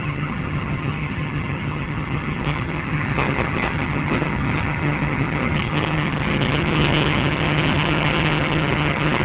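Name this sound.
locomotive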